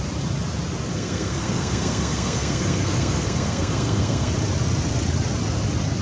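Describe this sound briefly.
Steady loud outdoor background noise, an even rushing hiss over a low rumble.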